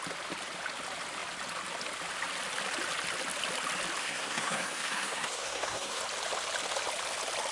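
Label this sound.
stream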